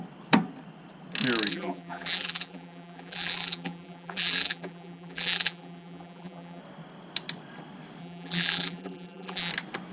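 Ratcheting combination wrench clicking as it is worked back and forth on a muffler mount bracket bolt, in short bursts about once a second, with a pause of a couple of seconds midway.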